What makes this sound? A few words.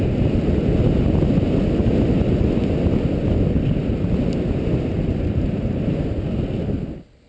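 wind noise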